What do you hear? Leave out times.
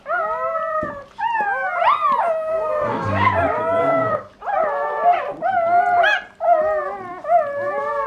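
Newborn Doberman puppies crying.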